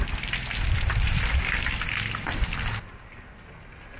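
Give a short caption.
Water from a hose spraying and spattering over a bull's hide, a dense steady hiss like rain.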